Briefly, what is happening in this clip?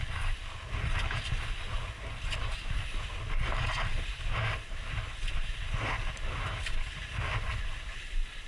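Skis sliding and turning through deep powder snow.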